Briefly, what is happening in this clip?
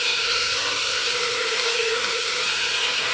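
Electric retractable landing gear of an RC T-50 jet model cycling after the gear switch is flipped: a small motor whine held at one steady pitch.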